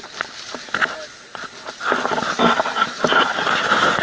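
Indistinct voices of a group of men talking outdoors, with scattered short clicks, getting busier and louder about halfway through.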